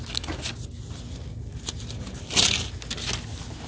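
Thin paper rustling as Bible pages are turned: a few soft swishes, the loudest about two and a half seconds in, over a low steady room hum.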